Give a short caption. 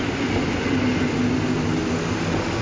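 EN57 electric multiple unit trains at a station. It starts fairly quiet.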